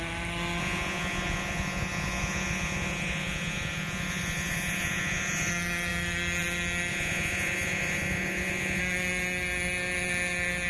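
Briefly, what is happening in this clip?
Nitro RC boat's small two-stroke glow engine running as the boat crosses the water.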